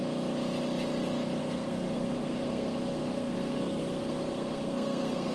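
Cyclone E100 LTC benchtop bead blast cabinet in use: a steady, loud hiss of the blast gun with a steady pitched hum underneath. The replacement gun is now moving media consistently.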